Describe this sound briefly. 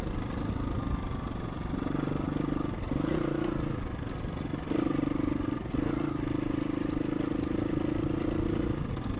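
KTM 350 EXC-F dirt bike's single-cylinder four-stroke engine running on a trail. It pulls hard in about seven bursts of throttle and drops back to lower running between them, with a few knocks and rattles.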